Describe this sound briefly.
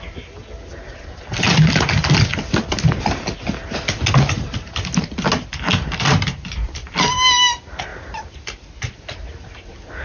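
Red fox scratching and pawing at the base of a small wooden shelter in snow: a run of rapid, irregular scratches and knocks on wood with dull thuds.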